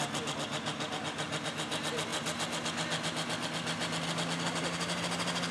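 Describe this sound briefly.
Diesel pickup truck engines at full throttle pulling a weight-transfer sled.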